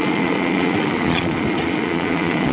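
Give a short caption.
JCB 3DX backhoe loader's diesel engine running steadily while the backhoe arm digs: a constant engine drone with a few steady tones that barely change in pitch.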